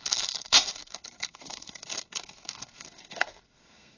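A foil trading-card pack is torn open and crinkled in the hands: dense crackling with a sharp crack about three-quarters of a second in. It goes much quieter for the last second or so.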